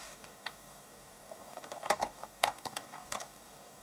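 Loose plastic LEGO pieces clicking and clattering against each other as a hand rummages through a pile of bricks. There are a few scattered clicks at first and a quicker cluster of them from about two seconds in.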